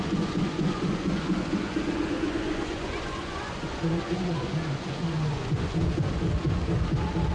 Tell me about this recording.
kids party with amplifier and bouncy castle at the main square, echoes, (Sony PCM D50)